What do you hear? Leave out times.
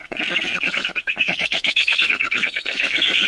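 Black stork calling: rapid pulsed calls follow one another almost without pause, broken by a few short gaps.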